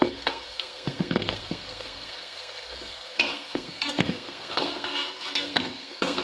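Oil sizzling steadily as aloo tikkis shallow-fry in a metal kadhai. A perforated metal slotted spoon scrapes and clinks against the pan several times as the tikkis are lifted out.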